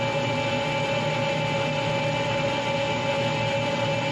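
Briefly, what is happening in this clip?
Metal lathe running steadily with its chuck spinning, giving an even mechanical hum with a steady two-note whine from the machine.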